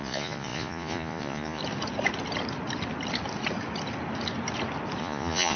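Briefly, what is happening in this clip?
A pit bull lapping and licking water from a plastic water bottle held to its mouth, with small wet clicks and drips.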